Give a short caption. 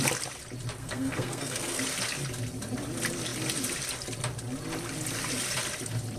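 2012 LG top-load washer agitating a load of towels and socks on its Heavy Duty cycle.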